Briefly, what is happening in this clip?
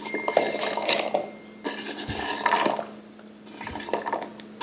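A chef's knife cutting cucumber and bell pepper on cutting boards: irregular knocks of the blade against the board, with short scrapes and the handling of the vegetables.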